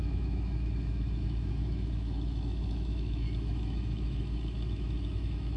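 A vehicle engine running steadily at an even pace, with a deep, constant low rumble.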